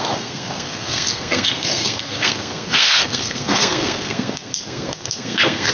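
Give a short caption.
Ear-cleaning tools working at the ear canal, heard close-up as irregular scratching and crackling.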